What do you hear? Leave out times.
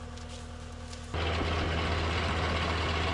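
Skid steer engine running steadily.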